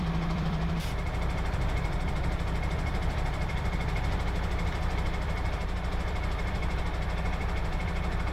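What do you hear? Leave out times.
Large diesel engine idling steadily.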